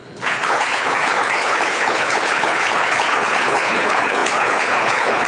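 Audience applauding: the clapping swells up within the first half second and then holds steady.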